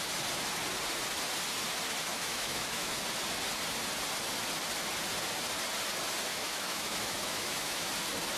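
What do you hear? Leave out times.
Steady rushing of falling water, an even hiss that does not change.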